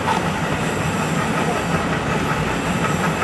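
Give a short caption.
Steady background hiss. A few brief, faint voice-like sounds rise above it now and then.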